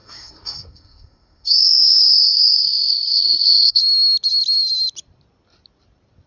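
Homemade hazel grouse call blown close by: one thin, high, loud whistle of about three and a half seconds that slides slightly down in pitch and breaks into a few short stutters at its end, imitating a hazel grouse's whistle to lure a bird in. Faint rustling comes just before it.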